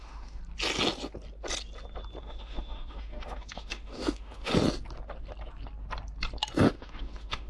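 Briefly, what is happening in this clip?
Close-up eating sounds of cold noodles: repeated wet slurps as long mouthfuls of noodles are sucked in, mixed with chewing and mouth clicks.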